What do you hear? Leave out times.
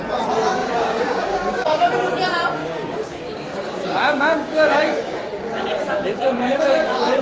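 Crowd chatter: many overlapping voices talking at once, none standing out clearly.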